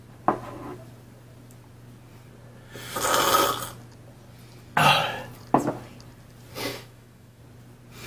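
A person slurping a drink from a mug, one loud slurp of about a second, followed by a few shorter breathy mouth noises and a sharp knock.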